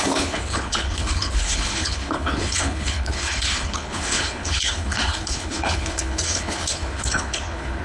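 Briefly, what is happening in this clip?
Eating utensils clicking and scraping against bowls and plates at irregular moments, with chewing in between, over a steady low hum.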